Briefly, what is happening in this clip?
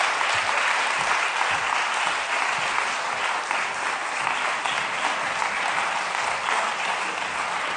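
Concert-hall audience applauding steadily.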